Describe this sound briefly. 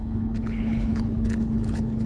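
Aluminium foil crinkling and crackling as it is pinched and peeled back from around a cup of cooked eggs.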